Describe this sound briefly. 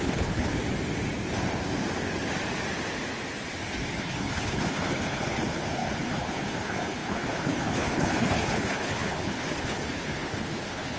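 Ocean surf breaking and washing up a sandy beach, a steady rushing wash that swells and eases with each incoming wave.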